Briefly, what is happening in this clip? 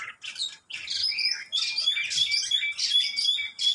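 Caged birds in a mixed aviary of lovebirds, Java sparrows, mynas and parakeets chirping and chattering in bouts of rapid, high calls.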